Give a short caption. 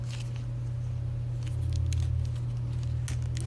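Plastic joints and parts of a Transformers Kingdom Leader-class Megatron action figure clicking and snapping as it is handled and posed: scattered sharp clicks.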